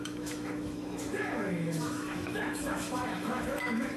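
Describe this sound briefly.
A metal tablespoon clinking against a small glass bowl and the oil bottle while oil is measured out.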